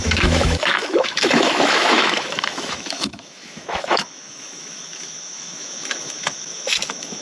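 Water sloshing and splashing for the first few seconds. Then it goes quieter, with a few sharp clicks and a steady high-pitched tone underneath.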